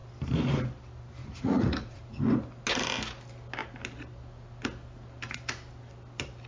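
Handling noise of a beetleweight combat robot's plastic drive pod and wheels on a desk. There are a few loud knocks and rustles in the first half, then light scattered clicks, over a steady low hum.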